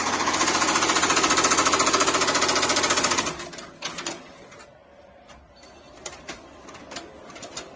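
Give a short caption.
Tajima commercial embroidery machines running, the needle heads stitching steadily.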